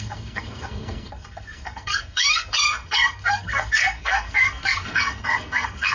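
Young puppies crying: short high-pitched yips and whimpers, faint at first, then a fast run of loud cries about three a second from about two seconds in.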